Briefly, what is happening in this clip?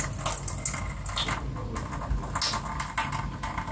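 Water trickling and dripping faintly from soaked beans and a wet hand into a stainless steel sink.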